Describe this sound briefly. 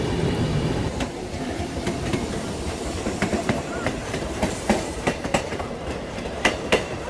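Passenger train running, heard from an open coach door: a steady rumble.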